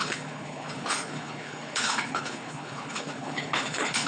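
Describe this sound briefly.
Kitchen knife scraping and clicking against a plastic cutting board while a fish fillet is skinned, in short, irregular strokes over a steady low hum.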